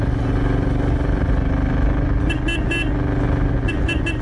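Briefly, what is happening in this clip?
Motorcycle engine running steadily under way, with wind rush over the bike.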